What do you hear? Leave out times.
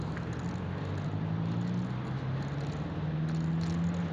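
Street traffic heard from a moving bicycle, under a loud, steady rush of wind on the microphone.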